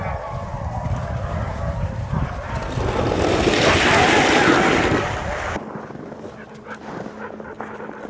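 Wind rumbling on the microphone outdoors, with a rushing swell of noise about three and a half seconds in as a team of malamutes pulling a kick sled runs close past. About five and a half seconds in it cuts to a much quieter outdoor sound with faint crunching.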